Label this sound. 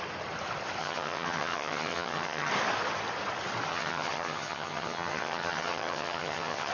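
ambient noise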